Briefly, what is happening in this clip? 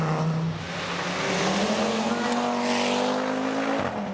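Audi TT RS rally car's turbocharged five-cylinder engine at full race pace. The note dips, holds steady.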